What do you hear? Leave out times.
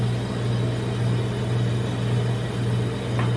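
Steady low hum of a rolled-ice-cream machine's refrigerated steel cold plate.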